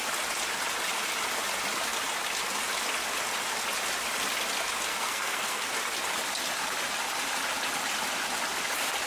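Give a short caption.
Heavy rain falling steadily.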